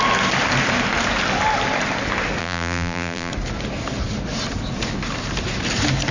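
Audience applauding, the applause dying down over the first few seconds and leaving a few scattered claps.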